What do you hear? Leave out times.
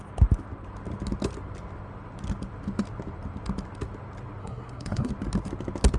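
Typing on a computer keyboard: key clicks in short irregular bursts with brief pauses between them, as short terminal commands are typed and entered.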